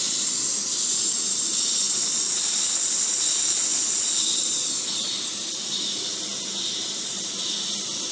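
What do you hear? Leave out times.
Vacuum windshield-wiper motor converted into a small stationary steam engine, running with a loud, steady hiss of its working steam or air.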